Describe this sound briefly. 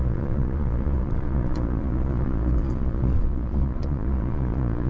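Infiniti Q50 cruising at highway speed: a steady run of road, tyre and engine noise, deepest in the low range, with no changes in pace.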